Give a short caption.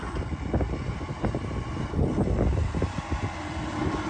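Heavy farm machinery running, with irregular clattering and knocks over the engine noise.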